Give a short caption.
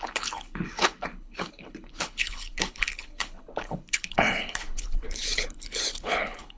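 Close-miked mouth sounds of a person eating Korean spicy braised seafood (haemul-jjim) with bean sprouts and rice: wet chewing with many short crunches and clicks.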